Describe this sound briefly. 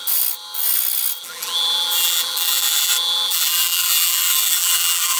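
Wood lathe running with a steady whine while a gouge cuts into a spinning wooden blank, in several passes with short pauses between them. Before it, scattered clicks and knocks of a metal chuck being worked by hand.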